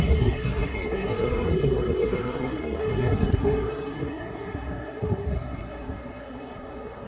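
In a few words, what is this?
siren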